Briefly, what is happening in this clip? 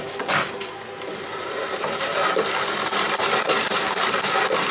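Small mechanical handling sounds at a 35mm projector's drive pulley as a magnet is fitted for a speed sensor: a single clack.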